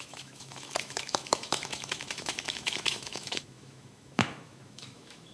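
Head-massage sounds: a quick, irregular run of sharp crackling clicks for nearly four seconds, then one louder single crack.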